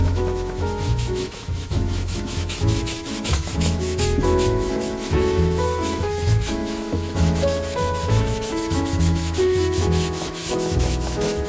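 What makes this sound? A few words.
scrubbing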